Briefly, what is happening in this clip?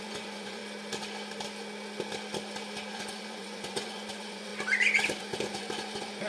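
Electric hot-air popcorn popper running with a steady motor hum, while kernels pop and popped corn drops out of its chute into a wok in a stream of irregular small clicks.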